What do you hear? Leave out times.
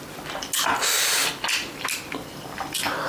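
Close-miked wet chewing and lip-smacking while eating chicken and rice by hand, with squelching as fingers work through the rice.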